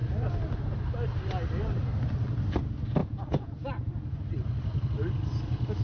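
Quad bike engine idling steadily under bits of talk, with three sharp knocks around the middle.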